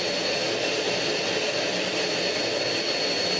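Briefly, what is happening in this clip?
MiG-15's turbojet engine running steadily in flight, heard from inside the cockpit: an even rush of engine and air noise with a steady high whine.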